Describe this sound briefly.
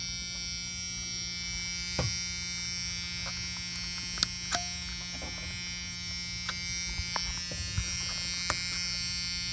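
A steady electrical-sounding buzz and hum made of several fixed tones, with a few faint clicks scattered through it.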